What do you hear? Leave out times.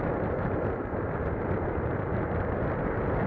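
Loud, steady in-flight noise from a camera mounted on a flying RC plane: wind rushing and buffeting over the microphone, mixed with the plane's motor and propeller.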